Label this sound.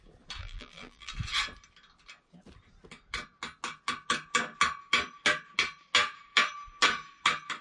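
metal tapping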